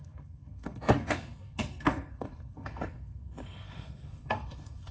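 A series of short knocks and clicks, about seven over four seconds, as the plastic front bumper cover of an Infiniti G37 coupe is pushed and pressed by hand at its seam with the fender and headlight, to work it into alignment. A steady low rumble lies underneath.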